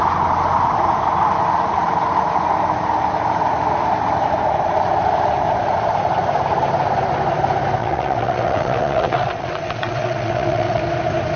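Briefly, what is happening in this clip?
John Deere 5045E tractor's three-cylinder diesel engine running steadily as the tractor drives with a rotary cutter on the three-point hitch.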